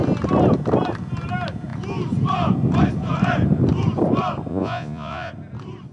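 A small group of football fans shouting and chanting encouragement to a player, several raised voices overlapping, with a few thuds of balls being kicked on grass. The voices fade near the end.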